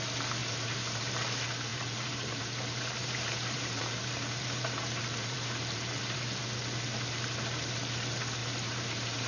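Thin chicken breast pieces frying in hot oil with a steady, even sizzle. The pieces are already floating, a sign that they are cooked through and are only crisping.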